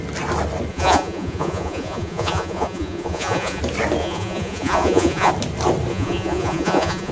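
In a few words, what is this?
stirring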